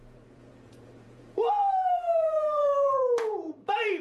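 A man's long, high "whooo" of excitement, starting about one and a half seconds in and falling slowly in pitch for about two seconds, with a sharp click near its end. Before it there is only a faint steady hum.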